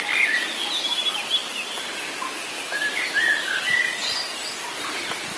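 Birds calling in the background: many short, irregular chirps and whistled notes over a faint steady hiss.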